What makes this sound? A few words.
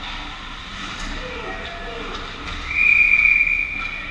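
whistle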